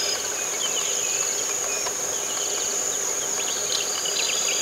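Steady, high-pitched insect drone, with scattered short bird chirps.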